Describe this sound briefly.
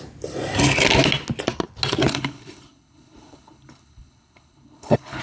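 Handling noise from a phone being picked up and moved.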